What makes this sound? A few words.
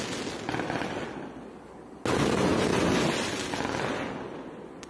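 firework cake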